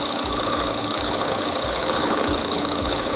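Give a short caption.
Electric hand mixer running steadily at speed, its wire beaters whipping egg whites and sugar into meringue in a glass bowl.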